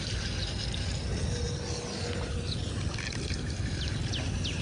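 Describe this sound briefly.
Muddy floodwater swirling and draining down a freshly cleared storm drain, sloshing with many small splashes and drips.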